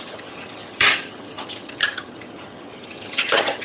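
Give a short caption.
Raw eggs being cracked open over a plastic bowl.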